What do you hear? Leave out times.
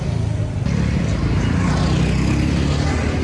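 Street traffic: engines of passing cars and motor scooters.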